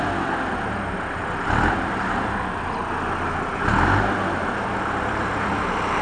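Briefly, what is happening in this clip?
Motor vehicle engine running steadily at idle.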